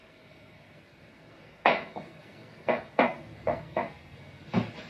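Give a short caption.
Kitchen knife chopping vegetables on a cutting board.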